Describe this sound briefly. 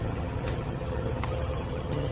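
Yamaha NMAX scooter's single-cylinder engine idling steadily. A few light clicks come through as wires are handled and pushed into the dash.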